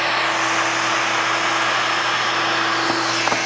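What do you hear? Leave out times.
Small clicks and taps of a router being fitted and screwed onto a board-mill carriage.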